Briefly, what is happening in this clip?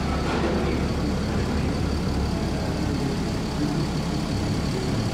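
Steady low engine-like hum with a faint high whine, as of a motor vehicle idling.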